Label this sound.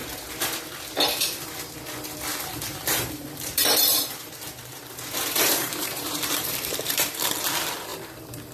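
wok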